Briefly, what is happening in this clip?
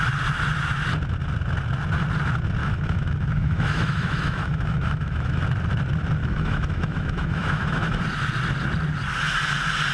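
Wind rushing over a helmet-mounted camera's microphone in skydiving freefall: a loud, steady rush with low buffeting.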